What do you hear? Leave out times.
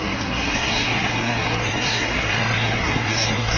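Small birds chirping over and over against outdoor background noise.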